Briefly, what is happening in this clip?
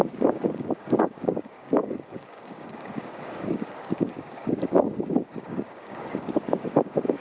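Strong wind buffeting the camera microphone in irregular gusts, with dull rumbling thumps coming and going throughout.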